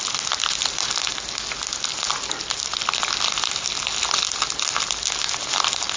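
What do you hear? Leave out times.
A brush in its packaging being handled, the wrapper crinkling and crackling in a dense, unbroken stream of small crackles.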